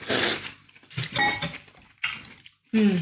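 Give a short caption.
Cutlery on ceramic bowls at a meal: chopsticks, spoons and a fork clinking and scraping against bowls of noodle soup in scattered short bursts, with brief gaps between.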